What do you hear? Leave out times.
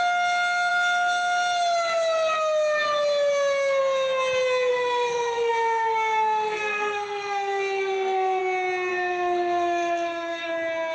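Federal Signal Model 2001 rotating outdoor warning siren sounding its steady alert tone.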